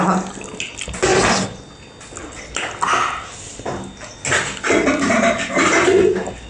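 Wet chewing and mouth sounds of a person eating dhido and sukuti by hand, coming in irregular short bursts with quiet gaps between.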